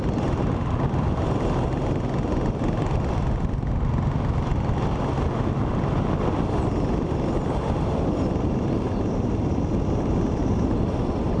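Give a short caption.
Royal Enfield single-cylinder engine running through its stock BS3 exhaust while the motorcycle is ridden, with wind and road noise.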